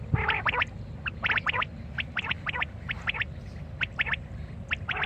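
Quail calling: short, sharp chirps in quick clusters of two or three, repeated over and over.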